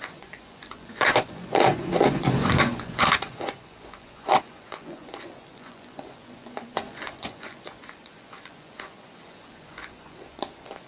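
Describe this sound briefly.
Sharp crunches of baked clay-pot pieces being bitten and chewed close to the microphone.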